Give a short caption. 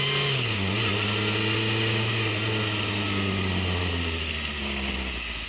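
Motorcycle engine riding in traffic.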